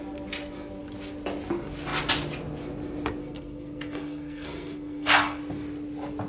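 Scattered light knocks and clicks over a steady low hum, with one louder rustling scuff about five seconds in.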